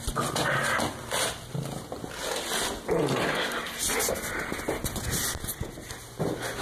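Close knocks, scrapes and rubbing on a phone's microphone as a cat paws and clambers at it, with a short falling animal cry about two and a half seconds in.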